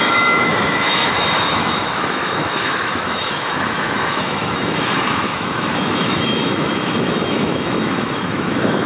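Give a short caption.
McDonnell Douglas MD-10-10F freighter's three General Electric CF6-6 turbofan engines running, with a steady high whine over broad jet noise.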